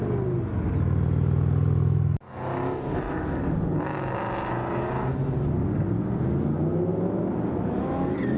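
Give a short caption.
High-performance cars accelerating hard away one after another, starting with a Lamborghini Aventador, their engines revving up and dropping back as they shift gears, pitch climbing and falling again and again.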